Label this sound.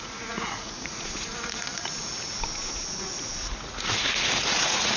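insect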